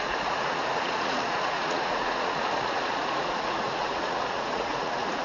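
Rocky mountain stream flowing, a steady wash of water.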